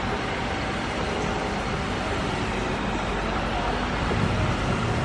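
Steady mechanical rumble and hiss with no distinct events, the low rumble growing louder about three-quarters of the way through.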